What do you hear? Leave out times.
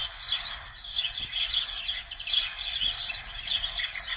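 Small birds chirping and twittering in a steady, dense high-pitched chorus.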